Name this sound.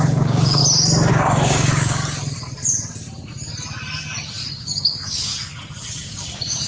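bird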